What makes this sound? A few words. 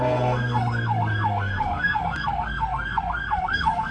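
ambulance siren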